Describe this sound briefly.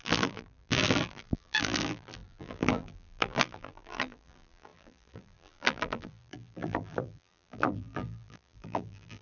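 A run of knocks and thuds of wooden pallet boards being handled and fitted.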